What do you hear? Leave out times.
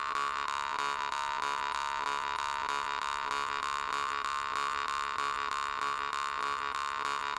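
Volgutov "Vedun" temir-khomus (Yakut jaw harp) played with rapid, even strumming.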